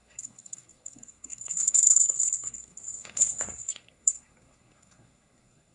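Metallic jingling with a high, steady ringing tone, loudest from about one and a half to three and a half seconds in.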